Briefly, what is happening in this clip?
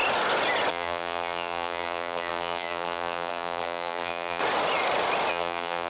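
Outdoor ambience of a steady breeze hissing over open ground.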